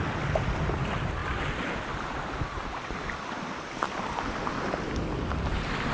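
Wind buffeting the microphone: a steady rushing noise with an uneven low rumble that eases a little toward the middle.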